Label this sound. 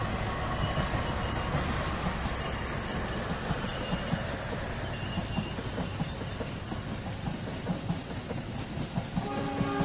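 train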